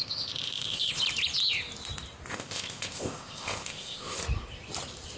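A songbird singing one fast trill of repeated high notes that drop lower and end in a quick flourish about one and a half seconds in; after it only faint scattered clicks and rustles.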